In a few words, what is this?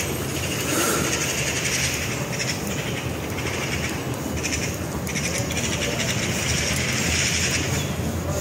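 animal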